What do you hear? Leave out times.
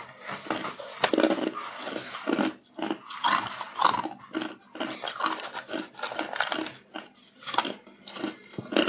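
Hard white ice being bitten and chewed close to the microphone: a rapid, irregular run of sharp crunches and crackles, with the clink of ice against a metal bowl mixed in.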